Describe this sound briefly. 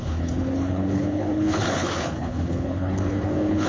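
Bandit Intimidator 12XP wood chipper with a 120 hp Cat diesel engine chipping a pine log.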